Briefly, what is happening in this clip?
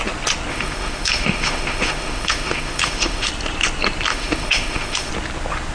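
Close-miked chewing of a mouthful of gimbap, rice rolled in seaweed with pickled radish and burdock: a run of irregular soft clicks and smacks from the mouth.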